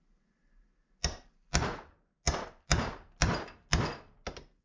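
Hammer blows on a punch driven into a thick rubber engine-mount pad on a wooden block, punching a hole. There are seven sharp strikes about twice a second, starting about a second in, each with a short ring.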